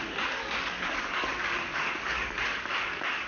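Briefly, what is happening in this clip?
A church congregation applauding, many hands clapping together in a dense, steady wash of claps.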